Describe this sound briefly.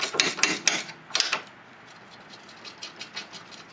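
Hand ratchet with a 21 mm socket clicking rapidly as it backs off rusty bumper-mount bolts under the truck. Two long spells of fast ratcheting.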